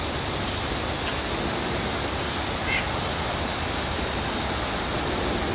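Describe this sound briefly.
Backyard ambience: a steady high insect trill with a few short, high bird chirps on top.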